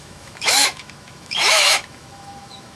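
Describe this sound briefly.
Cordless drill with a twist bit running in bursts, drilling out the hole in a metal elevator control horn to take a brass eyelet bushing.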